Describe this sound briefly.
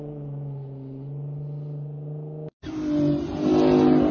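Ford F-150 Raptor R's supercharged 5.2-litre V8 running under load as the truck drives on sand, its engine note sinking slowly in pitch.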